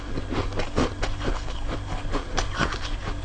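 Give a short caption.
Frozen foam ice being bitten and chewed.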